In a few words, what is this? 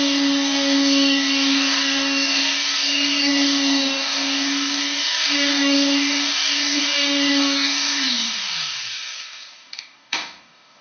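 concrete vibrator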